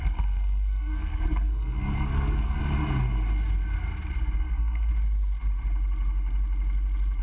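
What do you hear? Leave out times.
ATV engines idling with a heavy low rumble close to the camera mount.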